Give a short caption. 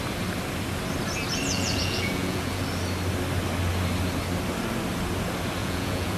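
Outdoor ambience with a steady low hum.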